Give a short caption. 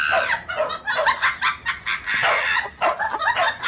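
Dog vocalizing in a rapid string of short, pitch-bending yips and whines.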